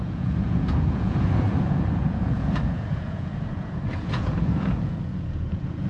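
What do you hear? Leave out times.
Four-wheel-drive vehicle's engine running under load as it climbs a steep rocky section, growing steadily louder as it comes closer.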